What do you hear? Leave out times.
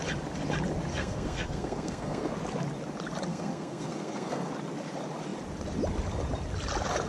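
Gusty wind rumbling on the microphone over the noise of open water.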